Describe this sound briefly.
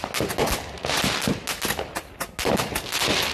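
Many firecrackers and fireworks going off at once: a dense, irregular run of sharp cracks and pops, overlapping like a machine gun, with bursts of crackling hiss in between.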